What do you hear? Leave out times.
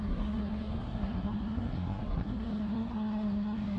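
Kawasaki Ninja ZX6R's inline-four engine running at fairly steady riding revs.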